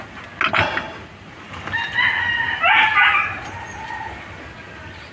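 A rooster crowing once, about one and a half seconds in, for nearly two seconds, its last note dropping in pitch. Shortly before it comes a single sharp knock, as of a tool striking metal.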